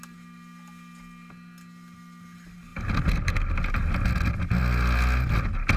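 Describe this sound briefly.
Radio-controlled rock crawler: a steady electric hum while it stands still.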